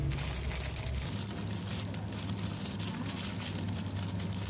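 Grey plastic courier mailer crinkling and rustling in irregular crackles as hands pull and tear at its sealed edge to open it.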